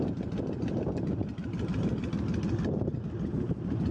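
A 2005 Honda VTX1300C's liquid-cooled 1300cc V-twin idling steadily through an upgraded aftermarket exhaust, an even low pulse. It runs smoothly, with no odd mechanical noise.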